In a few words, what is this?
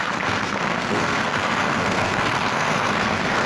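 firecrackers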